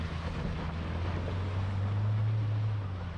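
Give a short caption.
Mahindra Thar SUV driving through a shallow muddy water crossing.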